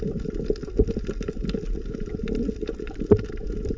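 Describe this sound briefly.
Underwater sound heard through an action camera's waterproof housing: a steady, muffled rumble and gurgle of water with scattered clicks and a couple of louder knocks.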